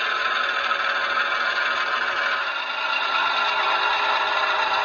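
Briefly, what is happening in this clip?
Diesel switcher engine sound from an ESU LokSound sound decoder, playing through an HO scale locomotive's small onboard speaker as it runs steadily, mixed with the rattle of the model's wheels and mechanism on the track.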